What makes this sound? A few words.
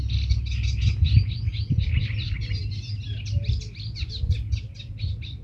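birds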